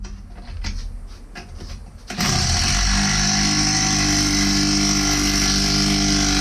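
Impact gun snugging the sway bar bushing bracket bolts: a short burst at the start, then a steady run of about four seconds from about two seconds in.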